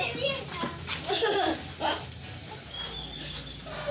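Indistinct high-pitched voices, without clear words, in two short bursts in the first half, then quieter.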